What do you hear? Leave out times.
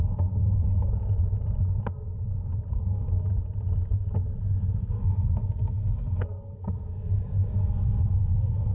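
Steady low rumble of a bicycle rolling over cobblestones, shaken through a handlebar-mounted action camera, with scattered knocks from bumps.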